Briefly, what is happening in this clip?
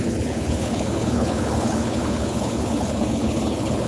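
Tractor-driven drum thresher threshing pearl millet: the tractor engine and the spinning thresher drum make a loud, steady drone.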